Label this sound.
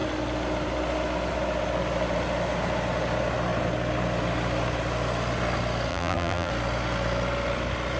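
skid steer engine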